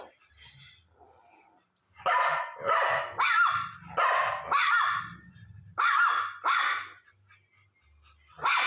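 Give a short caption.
Dog barking repeatedly, in runs of quick, fairly high barks.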